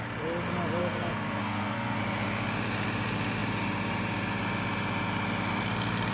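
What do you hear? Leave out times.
Diesel tractor engines running.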